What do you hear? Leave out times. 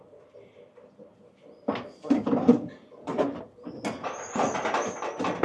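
Irregular knocking and clattering of items being shifted about in a wooden storage corner.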